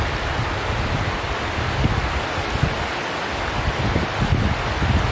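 Wind buffeting the microphone: an uneven low rumble that swells and fades, over a steady hiss.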